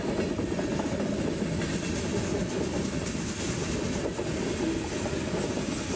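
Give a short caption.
Freight train cars rolling steadily past a grade crossing, with a continuous rumble and the clatter of wheels over the rails. Heavy rain hisses over it.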